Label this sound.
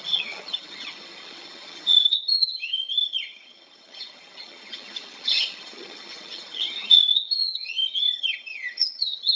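songbird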